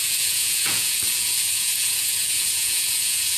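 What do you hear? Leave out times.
Egg-soaked bread for French toast sizzling steadily in desi ghee in a frying pan on a low flame, with a few faint clicks.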